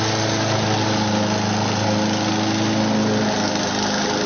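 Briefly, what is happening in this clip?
Honda HR194 walk-behind mower's small four-stroke petrol engine running steadily while cutting grass.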